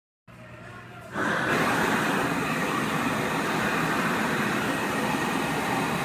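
Propane gas torch burning with a steady loud hiss, its flame heating bronze for a hot patina. It starts quieter and comes up to full strength about a second in.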